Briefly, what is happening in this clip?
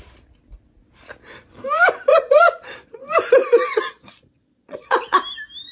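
A person laughing in short, high-pitched bursts.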